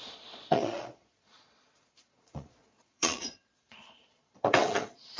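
Drinking glasses and cups set down on a wooden cupboard shelf: about five separate clinks and knocks, one with a brief glassy ring.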